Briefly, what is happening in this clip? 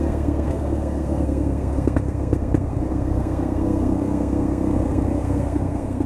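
Motorcycle engine running steadily while riding, its drone holding an even pitch.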